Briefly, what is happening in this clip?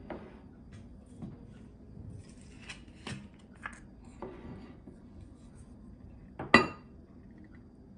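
Dishes handled on a wooden table: a plate and a glass bowl clatter and clink.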